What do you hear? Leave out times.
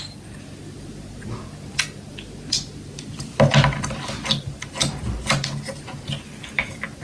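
Small plastic container and clear plastic cup handled on a wooden tabletop: a soft rustle.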